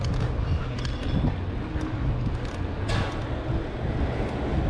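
Steady rumbling road and traffic noise heard from a moving bicycle, with scattered light ticks and a short hiss about three seconds in.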